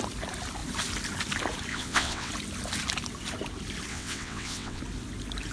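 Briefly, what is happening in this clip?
Footsteps swishing through tall grass and sloshing in shallow marsh water, with frequent short rustles and splashes over a low wind rumble on the microphone.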